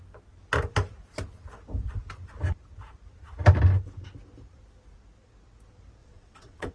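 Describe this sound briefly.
Screwdriver work inside an opened Glitter 811H spot welder, fastening a wire's lug to a terminal. Scattered small clicks and rattles of the tool and the metal parts.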